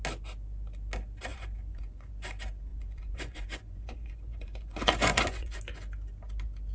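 Straight scissors snipping through a thin, clear vacuum-formed plastic slot car body shell: a faint run of small crisp clicks, with a quicker cluster of snips about four and a half seconds in.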